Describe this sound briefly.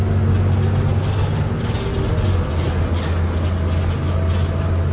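Inside a 2005 New Flyer C40LF bus under way: its Cummins Westport C Gas Plus natural-gas engine and Allison B400R transmission running with a strong, steady low drone.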